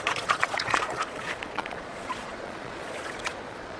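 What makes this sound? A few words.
gold pan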